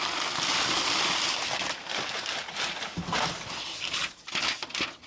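Packing paper and loose papers crinkling and rustling as hands rummage through a cardboard box: a continuous rustle for about the first two seconds, then scattered crackles and light knocks.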